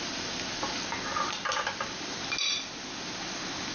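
Battered vegetable-peel fritters deep-frying in hot oil: a steady sizzle with a cluster of sharp crackling pops in the first half, and one short high-pitched ping about two and a half seconds in.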